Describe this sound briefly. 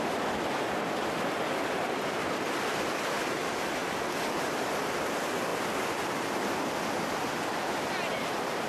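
Steady wash of small surf on a sandy beach, an even hiss without distinct breaks.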